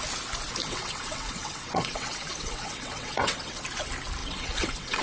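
Water trickling and pouring as water buffaloes standing in a shallow stream are washed down with a bowl. Two short, sharp splashes come about two and three and a half seconds in.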